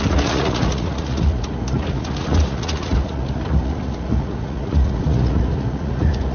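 Rain pattering on a car's windshield, heard from inside the moving car over steady road rumble while the windshield wipers run.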